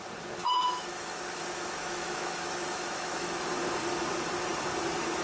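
Steady hiss and faint hum of a 16mm film soundtrack running over blank leader, with a short high beep about two-thirds of a second in.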